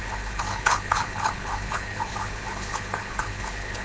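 Plastic threaded fitting being screwed by hand onto a plastic pond pump's outlet: a run of small, irregular plastic clicks and scratches.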